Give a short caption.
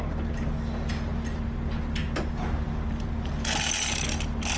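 Scattered metallic clicks and chain rattle from a hand chain hoist holding a ride car, over a steady low machinery hum.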